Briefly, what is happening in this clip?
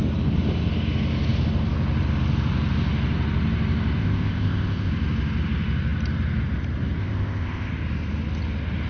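Antonov An-2's nine-cylinder Shvetsov ASh-62 radial engine and propeller running steadily as the biplane taxis on grass.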